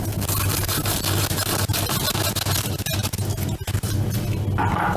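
Small paper sachet of vanilla sugar crinkling and being shaken out into a metal mesh sieve, a fast scratchy rustle for the first few seconds, then a short louder rustle near the end.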